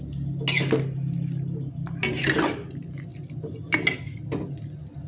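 A spatula stirring a soupy vegetable-and-shrimp dish in a wok, giving several short scrapes and clinks against the pan, with liquid sloshing. A low steady hum runs underneath.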